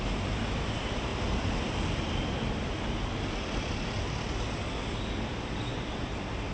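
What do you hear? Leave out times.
Steady road traffic noise from cars, motorcycles and a bus driving through a multi-lane junction, an even, continuous roar with no single vehicle standing out.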